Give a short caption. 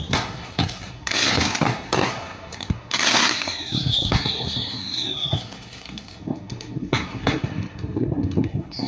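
Fireworks going off: a string of sharp bangs over a low rumble.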